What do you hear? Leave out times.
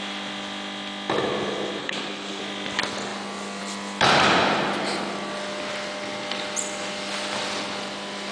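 A steady electrical hum, with a few knocks and scuffs of bodies moving on a wooden gym floor.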